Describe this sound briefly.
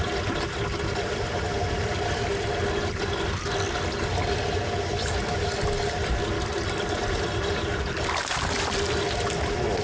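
Bow-mounted electric trolling motor humming steadily, with water lapping and trickling against the boat's hull and a few soft knocks.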